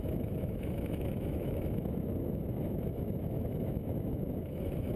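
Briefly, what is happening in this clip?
Wind buffeting a body-worn camera's microphone during a downhill ski run, with the hiss of skis sliding on groomed snow.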